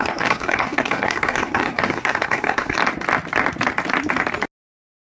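A small group of schoolchildren and adults applauding, many hands clapping irregularly, cut off suddenly near the end.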